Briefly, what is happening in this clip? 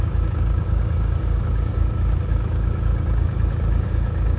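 Tractor diesel engine running at a steady idle with an even, unbroken beat.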